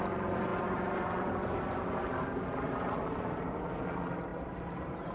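Helicopter flying overhead, a steady rotor and engine drone that slowly fades as it draws away.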